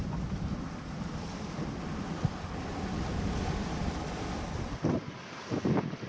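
Wind buffeting the microphone over the rush of waves along a sailboat's hull as it beats into rough seas. About five seconds in, the low wind rumble drops away and a few short sharp sounds stand out over the water noise.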